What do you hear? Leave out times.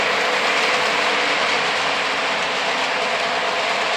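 O gauge model trains rolling on the track with a steady rumble of wheels on the rails.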